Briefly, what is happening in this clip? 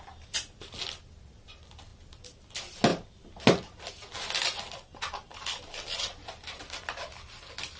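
Latex twisting balloons being handled and twisted, giving irregular rubbery squeaks, rubs and clicks.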